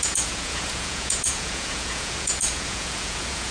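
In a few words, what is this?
computer mouse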